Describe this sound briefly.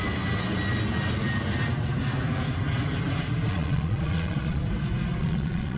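Twin-engine jet airliner passing low overhead and moving away.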